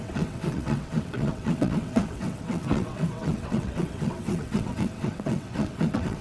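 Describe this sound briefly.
L&Y Class 27 0-6-0 steam locomotive 52322 pulling away, its exhaust beating in a steady rhythmic chuff, heard from a carriage behind the engine.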